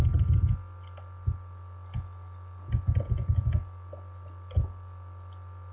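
Computer keyboard keys being pressed: a quick run of keystrokes at the start, then scattered single taps and another short run about halfway through, as the cursor is stepped down through a file in the vi text editor.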